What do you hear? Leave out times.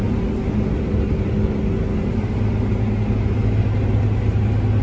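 New Holland CR9070 combine harvester running while harvesting, heard from inside the cab as a steady low drone of engine and threshing machinery. The engine is at about 2,100 rpm under half load.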